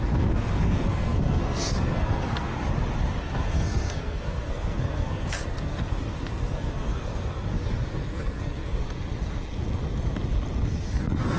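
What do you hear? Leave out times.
Wind rushing over the microphone of a mountain bike rider's action camera during a fast road descent, with a steady low rumble of road noise.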